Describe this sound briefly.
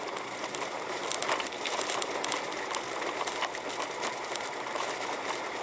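Car interior noise while driving on a snow-covered road: steady tyre and engine noise with a dense run of small clicks and rattles.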